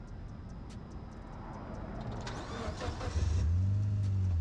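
A tuned Mitsubishi Lancer Evolution X's turbocharged 2.0-litre four-cylinder being started: a short crank about two and a half seconds in, then the engine catches and settles into a steady, loud idle.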